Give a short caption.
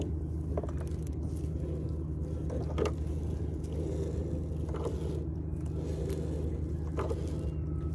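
Boat engine running steadily with a low hum, with scattered light clicks and scrapes from a gill net being handled.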